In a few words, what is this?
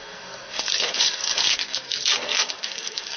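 card pack wrapper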